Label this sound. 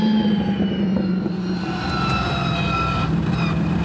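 car engine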